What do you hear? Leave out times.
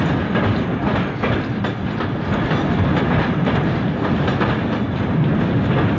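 Rake of vintage Great Western Railway coaches rolling past close by, their wheels and bogies clattering in a dense, steady clickety-clack.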